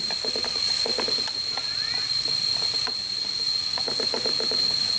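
Tomatoes sizzling as they are stir-fried in a pan, with two bursts of quick clicks and clatter from the spatula against the pan, over a steady high-pitched whine.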